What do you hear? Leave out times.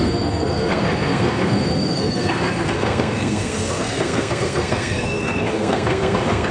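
Freight train of tank cars and covered hoppers rolling past close by: a loud, steady rumble and clatter of steel wheels on rail.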